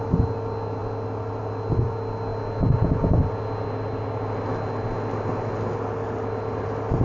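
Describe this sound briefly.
Vacuum cleaner running steadily through a hose wand, sucking cotton balls, glitter and paper confetti off a carpet, with irregular sharp clicks and clatters as pieces rattle up the tube.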